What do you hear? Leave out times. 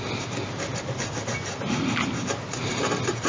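Cotton swab wet with alcohol scrubbing the tone arm friction pad of a Philips AG 1025 turntable: soft, irregular scratchy rubbing with small clicks, as a build-up is cleaned off the pad.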